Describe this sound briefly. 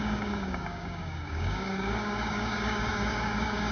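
Heavy earthmoving machine's diesel engine running hard and steady.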